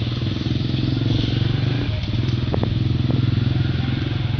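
A steady low engine hum, with a few short sharp ticks around the middle and one near the end.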